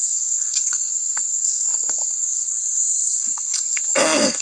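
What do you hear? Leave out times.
Steady high-pitched insect chorus, with faint mouth and hand sounds of eating close to the microphone.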